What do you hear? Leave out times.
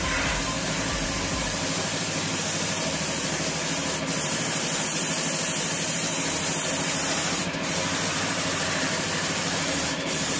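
Steady machine hum under an even hiss, unchanging throughout.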